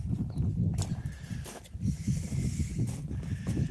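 Low rumble of wind and handling on the microphone, with a few sharp clicks and knocks as the metal debris tray of a carpet scrubber is handled and tilted.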